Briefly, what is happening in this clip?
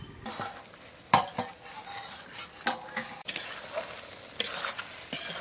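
A metal spatula stirs and scrapes goat intestine and potato curry in a kadai while the masala sizzles, with sharp clinks of the spatula against the pan.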